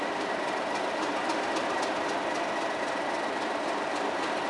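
Class 37 diesel locomotive's English Electric V12 engine idling steadily while standing at the platform, with a faint high whine above the engine note.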